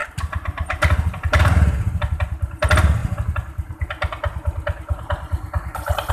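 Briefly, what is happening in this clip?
Honda Vario 125 single-cylinder scooter engine idling, its CVT making a rapid, very loud clattering knock. The owner traces this idle-only knocking to the worn, loose rubber on the front pulley's roller cover.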